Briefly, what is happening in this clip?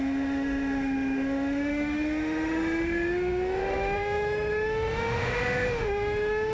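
Sport motorcycle engine recorded onboard.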